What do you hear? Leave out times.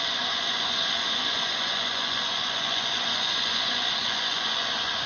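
Flying Scotsman steam locomotive working slowly out of the station: a steady rushing hiss of steam with a rattling, mechanical edge, and no distinct exhaust beats.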